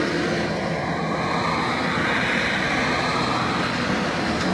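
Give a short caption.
Road vehicle, most likely a bus, running steadily at highway speed.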